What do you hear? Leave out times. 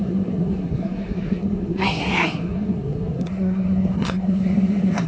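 Steady low mechanical hum.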